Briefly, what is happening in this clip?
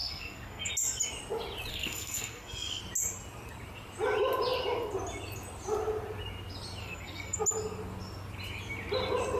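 Small songbirds chirping and calling at a seed feeder in many short, high notes.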